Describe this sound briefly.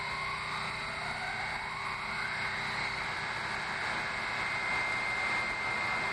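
A Kawasaki R68A subway train approaching along the track, with a steady rumble of wheels on rail that grows slowly louder.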